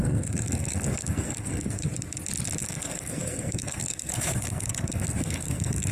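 A bicycle being ridden along a city street: wind on the microphone and road rumble from the tyres, with frequent sharp rattling clicks throughout.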